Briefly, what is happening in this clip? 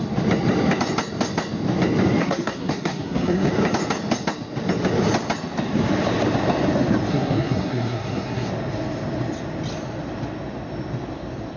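Siemens-propulsion R160B subway train pulling out and accelerating.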